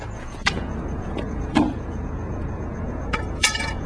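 Hard-soled dress shoes tapping on pavement: four sharp clicks, the loudest a little under two seconds in and two close together near the end, over a faint steady hum.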